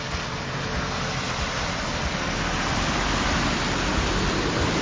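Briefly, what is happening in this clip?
Four-wheel-drive ute driving through a shallow muddy creek crossing: engine running under the splash and slosh of water and mud churned by the tyres.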